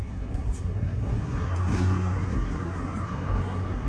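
City street traffic, a steady low rumble that swells briefly about halfway through as a vehicle passes.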